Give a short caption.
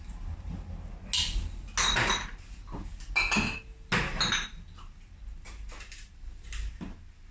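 Scattered clinks and knocks of glassware and kitchen utensils being handled.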